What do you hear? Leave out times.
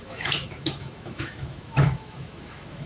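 Playing cards being dealt and laid down on a table: soft, irregular clicks and taps with a light rustle of cards sliding.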